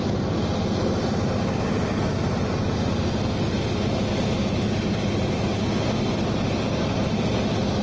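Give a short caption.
De Havilland Beaver floatplane's engine and propeller droning steadily in cruise flight, heard from inside the cabin.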